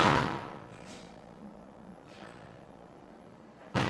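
Blackout roller blind on a roof window being pulled along its rails: a short noisy burst at the start that dies away within half a second, then quiet, and a sharp click at the very end.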